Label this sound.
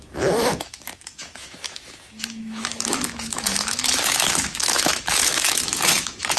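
paper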